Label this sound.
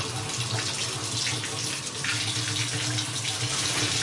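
bathtub faucet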